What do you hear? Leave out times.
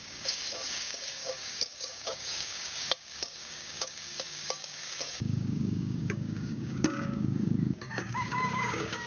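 Leafy greens sizzling as they fry in an aluminium karahi, with a metal spatula clicking and scraping against the pan as they are stirred.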